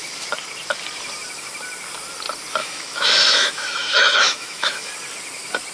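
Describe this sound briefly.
A boy sobbing hard: a short cry.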